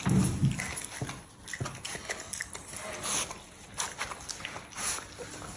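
A raccoon moving and eating on a stone kitchen countertop: scattered small clicks and taps, with a dull thump just after the start.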